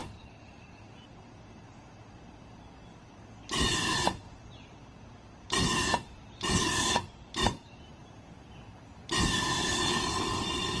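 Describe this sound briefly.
Propane released in pulses by a solenoid valve into a homemade rocket engine, lit by a small torch and flaring into a fireball. Six blasts of rushing, burning gas with a whistling tone.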